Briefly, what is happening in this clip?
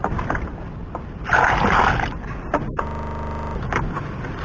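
Muddy water sloshing and splashing as a plastic bucket is dipped into a dug pit and emptied, a few times: the pit is being bailed out to get at the fish.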